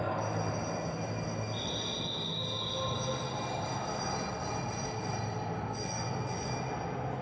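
Steady, echoing rumble of many bicycles rolling through a road tunnel, under a low hum. About one and a half seconds in, a high squeal lasts about a second and a half.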